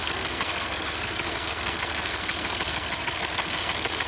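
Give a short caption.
Ford 4000 three-cylinder diesel engine, mounted on a stand rather than in the tractor, running at a steady idle.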